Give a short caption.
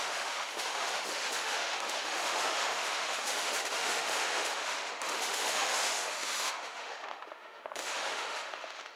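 Fireworks and firecrackers going off in a dense, continuous barrage of bangs and crackling.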